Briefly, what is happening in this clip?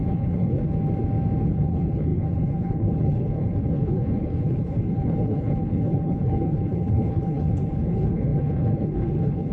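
Boeing 777-300ER's GE90-115B turbofan engines at climb power just after takeoff, heard inside the cabin over the wing: a loud, steady low rumble with a constant whine on top.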